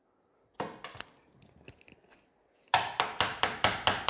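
A light knock about half a second in, then, from about two and a half seconds in, a fast even run of sharp knocks on wood, about four a second.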